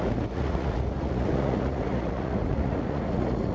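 Wind rushing over the microphone of a helmet-mounted camera on a moving motorcycle, a steady low rush with the bike's running and road noise blended in.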